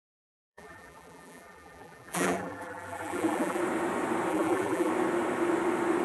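LGP-30 vacuum-tube computer powering up: a single sharp switch click about two seconds in, then its motors start and settle into a steady whirring hum with one steady tone in it.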